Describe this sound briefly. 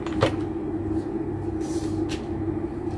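A steady low hum with a few light clicks and knocks.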